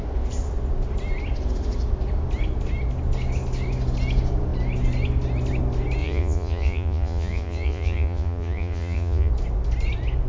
Morasko, road towards the nature reserve - birds and helicopter
some intense bird activity, helicopter flies by, runner on the path (roland r-07)
wielkopolskie, Polska, 19 September, 09:05